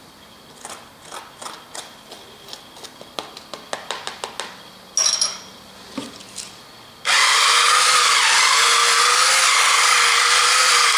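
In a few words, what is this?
pepper grinder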